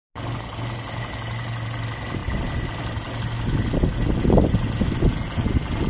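Toyota 3A four-cylinder petrol engine idling steadily, with irregular low bumps over its hum in the second half. A brief dropout of sound comes just after the start.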